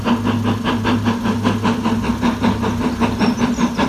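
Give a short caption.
Steam locomotive approaching under power, its rapid exhaust beats growing steadily louder as it nears, over a low uneven rumble.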